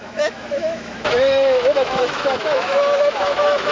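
A man wailing in grief, loud drawn-out cries that waver in pitch. The cries break off briefly about a second in, then go on in one long held cry.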